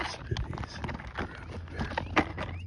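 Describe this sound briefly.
Fingers picking and scraping matted grass out of a toy RC truck's wheel hub and axle: irregular scratching and rustling with small clicks.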